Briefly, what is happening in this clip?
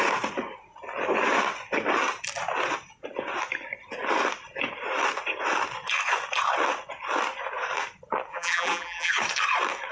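Close-up crunching of a refrozen ice block coated in matcha powder, bitten and chewed in big mouthfuls: dense runs of sharp crunches with brief pauses between bites.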